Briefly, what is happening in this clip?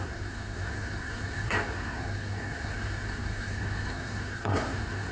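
Scattered sharp knocks and clunks of kitchen containers, lids and spice tubs being handled and set down on a countertop.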